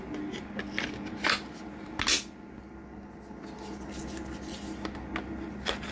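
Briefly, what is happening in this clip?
Plastic clicks and handling as the battery and adapter are fitted to a Parkside cordless drill.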